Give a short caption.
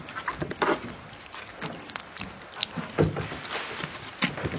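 Irregular knocks, taps and scuffs from white-throated capuchin monkeys' hands and feet moving about on a deck right beside the microphone, with a few louder thumps.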